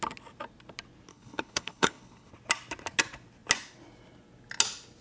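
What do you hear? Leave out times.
Steel snap ring and snap-ring pliers clicking against the output-shaft rear bearing of a Ford Toploader four-speed transmission as the tight ring is worked into its groove: scattered sharp metal clicks.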